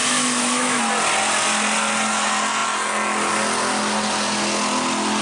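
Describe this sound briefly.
Mega truck's supercharged big-block V8 running hard at high revs.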